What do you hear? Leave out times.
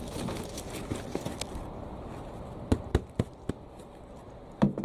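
Compost and leaves rustling as an elephant garlic plant is tipped out of a black plastic pot into a wheelbarrow.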